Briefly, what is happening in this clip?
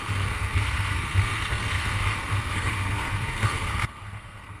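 Steady road and wind noise of a car travelling at highway speed.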